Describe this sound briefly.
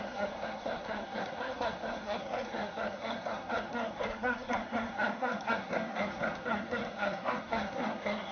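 O scale model trains running on the layout track: the rumble of wheels and motors, with a fast steady pulsing clatter.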